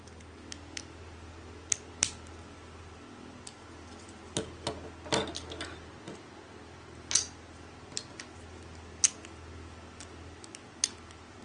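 Lego bricks clicking as they are pressed and snapped together by hand: about a dozen short, sharp plastic clicks at irregular intervals, the loudest in the second half, over a faint steady low hum.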